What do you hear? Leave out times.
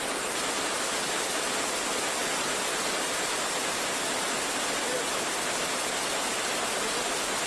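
Steady, even hiss with a faint high whine on top and no rhythm or knocks: the background noise of an old film soundtrack, with no distinct machine clatter.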